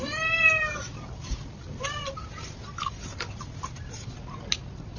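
A cat meowing twice: one long meow rising and falling in pitch at the start, and a shorter one about two seconds in, followed by faint clicks.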